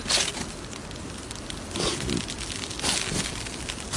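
Snow crunching and rustling in several short bursts as a small dog moves through it.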